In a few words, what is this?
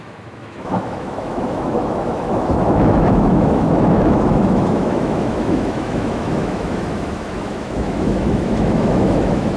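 thunder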